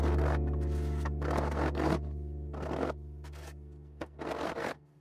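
Short scraping strokes over a steady low hum that slowly fades away.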